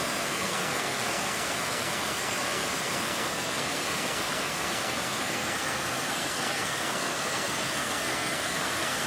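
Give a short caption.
Waterfall cascading down a steep rock face: a steady, even rush of falling water.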